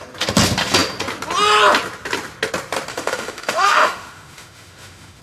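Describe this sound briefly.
A skateboarder slamming onto concrete after a failed rail attempt: a few sharp clattering knocks of board and body hitting the ground.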